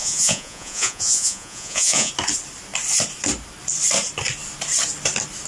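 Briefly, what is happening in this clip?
Tarot cards handled and dealt by hand onto a cloth-covered table.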